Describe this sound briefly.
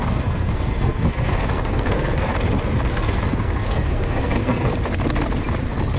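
Wind buffeting the microphone of a mountain bike's rider-mounted camera, with tyre noise on a dirt trail during a fast descent.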